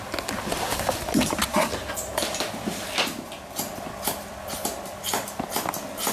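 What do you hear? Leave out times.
Hairdressing scissors snipping dry hair.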